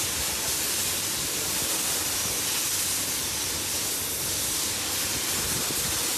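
Steady rushing hiss of background noise, with a few faint knocks near the end as a screwdriver is worked at a plastic dashboard panel.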